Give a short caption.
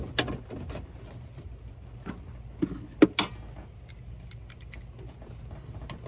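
Scattered clicks, knocks and light clatter of plastic engine-bay parts being handled and fitted by hand, over a steady low hum.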